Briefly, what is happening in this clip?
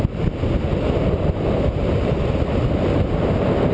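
Longboard on Plasma B+ 78a 69 mm urethane wheels rolling fast downhill on asphalt: a steady, dense rumble of wheels on the road mixed with wind on the microphone.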